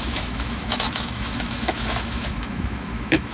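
Hard plastic tubes of foil paper knocking and clattering against each other as they are gathered up by hand: a few light clicks, then a cluster of sharper knocks in the last second, the first of them the loudest.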